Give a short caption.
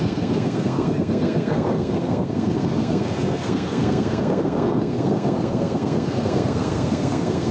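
Rough surf breaking and washing up the shore, mixed with strong wind rumble on the microphone. It is a loud, steady rush with no pauses.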